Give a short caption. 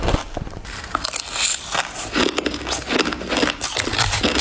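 Close-miked biting and chewing of white shaved ice: a dense, continuous run of crunches as the icy chunks are crushed between the teeth.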